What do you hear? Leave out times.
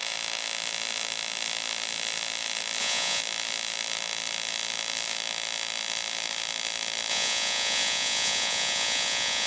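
AC TIG arc from an Everlast PowerTig 250EX welding aluminium: a steady buzzing hum that starts abruptly as the arc is struck and holds evenly throughout.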